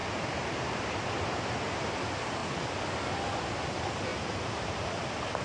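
A waterfall rushing steadily.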